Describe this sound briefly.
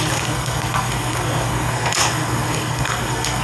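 Irregular light clicks and taps of a spoon and pili nuts against the pan as the nuts are stirred in cooking sugar, over a steady low hum.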